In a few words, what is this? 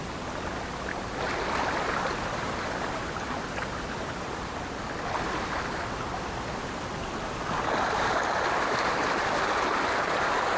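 sea waves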